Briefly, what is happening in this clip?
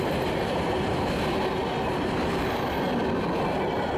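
Freight cars of a CSX mixed freight train, tank cars and covered hoppers, rolling past close by: a steady loud rumble and clatter of wheels on the rails, with brief wheel squeals now and then.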